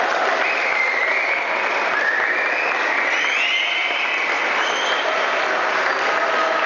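Audience applauding at the end of a dance performance, with a few high cheers rising over the clapping in the first half.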